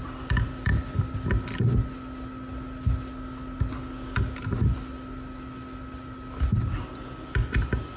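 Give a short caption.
Hand tools clicking and knocking against metal in short irregular bursts as the bolts on a BMW VANOS unit are tightened down, over a steady faint hum.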